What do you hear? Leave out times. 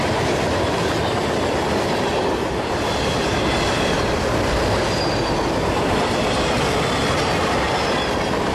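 Freight train of tank cars, hoppers, gondolas and flatcars rolling past: a steady rumble of steel wheels on rail, with clicking over the rail joints and short high wheel squeals now and then.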